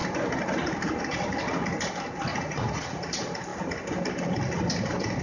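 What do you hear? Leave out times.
Crawfish sorting machine running: a steady rush of water and machinery, with frequent sharp clicks and clatters as live crawfish hit the metal grading table and bins.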